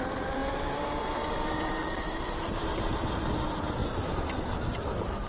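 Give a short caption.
Electric dirt bike's QS mid-drive motor whining under acceleration.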